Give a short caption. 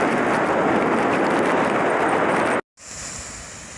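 Loud, steady wind noise on the microphone as it is carried quickly along the beach.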